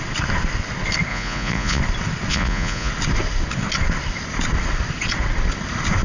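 Cross-country skis sliding over snow while ski poles plant in a steady rhythm, a sharp click or crunch of a pole tip roughly once every three-quarters of a second.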